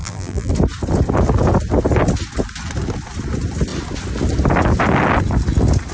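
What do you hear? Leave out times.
Racing pigeons' wings clattering as flocks burst out of opened metal release crates and take off, mixed with the knocks of crate doors and lids, in a continuous irregular racket of flaps and knocks.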